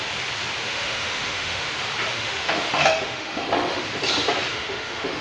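Steady hiss of pumpkin leaves cooking in boiling water in a metal wok, with a spatula scraping and knocking against the wok a few times from about one and a half seconds in as the leaves are stirred.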